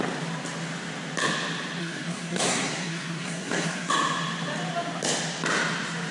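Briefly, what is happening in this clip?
Pickleball paddles striking the hard plastic ball and the ball bouncing on the gym floor.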